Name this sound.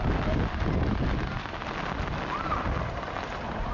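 water splashing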